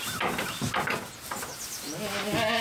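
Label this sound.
goat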